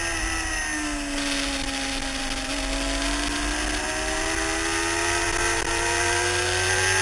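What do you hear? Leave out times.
Motorcycle engine at speed on a race track, heard onboard: the revs drop several times, as for braking into corners, and climb again under throttle.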